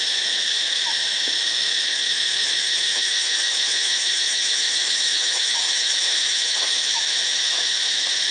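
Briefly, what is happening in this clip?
Steady, dense insect chorus filling the high range without a break.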